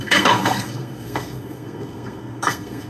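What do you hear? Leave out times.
Scattered kitchen noises: a few knocks and clatters of dishes and utensils.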